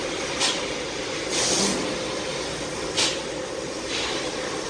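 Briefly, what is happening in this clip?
Mitsubishi NX fiber laser cutting machine at work on thin sheet steel.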